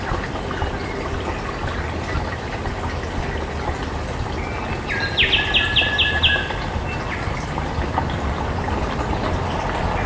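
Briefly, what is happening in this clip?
Forest stream running steadily.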